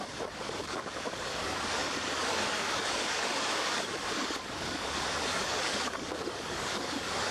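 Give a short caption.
Steady rushing of Niagara's American Falls pouring onto the rocks at its base and churning the river below, with gusts of wind buffeting the microphone.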